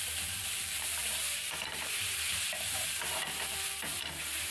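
Pork belly, garlic and kimchi sizzling in a frying pan while a metal ladle stirs them, with a steady hiss and scattered clicks and scrapes of the ladle against the pan.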